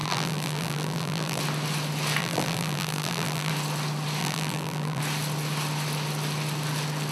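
Steady low electrical hum, with faint soft rustles and squishes of gloved hands working hair dye through wet, lathered hair.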